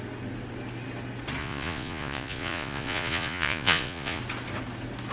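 Marker pen strokes and paper handling as an answer is marked on a paper sign: a run of short scratchy strokes from under one and a half seconds in, the sharpest about three and a half seconds in, over a steady low hum.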